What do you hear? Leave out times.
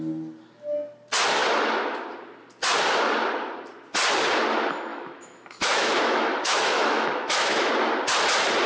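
Springfield XD 9mm pistol firing a string of about seventeen shots, each ringing out in the enclosed range.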